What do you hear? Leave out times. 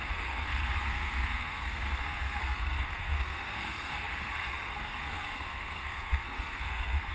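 Wind rushing over a helmet-mounted GoPro HD Hero camera's microphone while riding a road bike at speed: a steady rush with a gusting low rumble.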